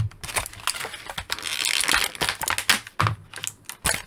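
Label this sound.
plastic bag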